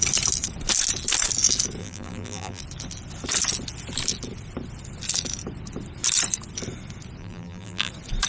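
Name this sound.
fish splashing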